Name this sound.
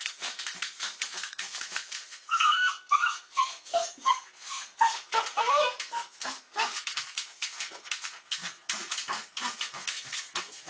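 dog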